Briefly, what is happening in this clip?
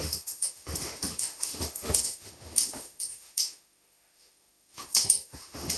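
Two beagles play-fighting on a couch: bursts of dog growling, snuffling and scuffling against the cushions, in three bouts separated by brief lulls.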